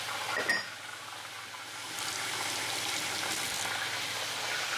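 Chicken pieces sizzling as they fry in a pan. There is a single sharp knock, as of a utensil against the pan, a little under a second in. The sizzle is softer for about a second after that, then comes back up.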